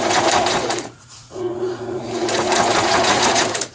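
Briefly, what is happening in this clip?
Electric home sewing machine stitching fabric onto a paper page in five short runs. The motor picks up speed and slows again in each run, with brief pauses between them as the ruffle is gathered by hand.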